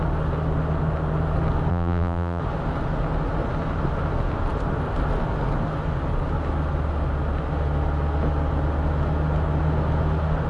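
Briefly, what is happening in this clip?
Roadster driving on an open road, heard from inside the cabin: a steady low engine hum over tyre and wind rush.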